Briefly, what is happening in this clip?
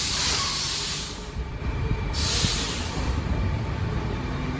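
Stockholm metro C14 train pulling out of a station.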